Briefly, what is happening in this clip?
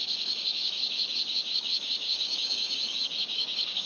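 Male strawberry poison dart frog calling: a steady, rapid train of high-pitched buzzing chirps. This is its advertisement call, made with the vocal sac inflated to attract a female.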